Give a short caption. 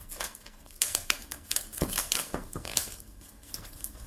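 Plastic shrink-wrap being slit with a knife and peeled off an album sleeve, crinkling and tearing in many short crackles.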